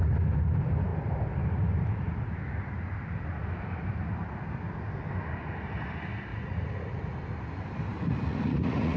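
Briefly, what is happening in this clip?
Outdoor road-traffic rumble.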